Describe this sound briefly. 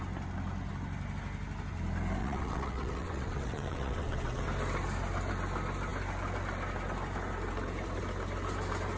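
Bulldozer's diesel engine running steadily.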